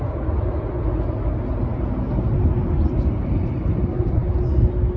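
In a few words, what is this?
wind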